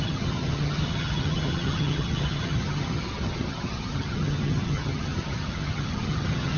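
Heavy rainstorm: a steady rush of downpour over a deep rumble that swells and eases, as of strong wind or thunder.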